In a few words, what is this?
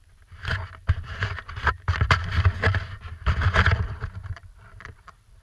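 wind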